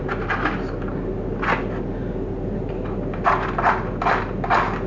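A box of matches handled and a match struck against its side: one short scrape, then four quick scrapes about half a second apart as the match is struck to light it.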